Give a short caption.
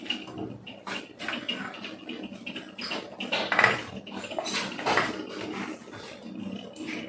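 Chopped vegetables being tipped from a steel plate into a stainless-steel mixer-grinder jar: scattered light clinks and scrapes of steel on steel.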